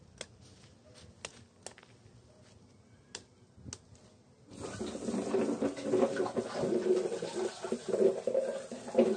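A few sharp snaps, then from about halfway a garden hose spraying water onto pigs and the concrete floor of their pen: a loud rushing spray with splashing.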